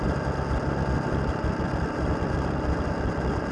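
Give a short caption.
Suzuki DL650 V-Strom's V-twin engine running on the move, heard from a camera mounted on the motorcycle, over a steady rush of wind and road noise.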